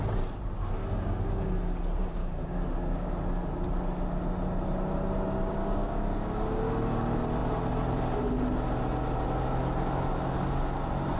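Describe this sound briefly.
Toyota Supra JZA80's straight-six engine heard inside the cabin under hard acceleration on track, the revs climbing through the gears.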